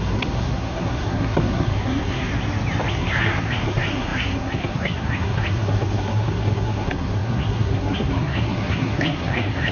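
A songbird singing runs of quick down-slurred whistled notes, several a second, in two phrases about 2.5 and 7.5 seconds in, over a steady low rumble.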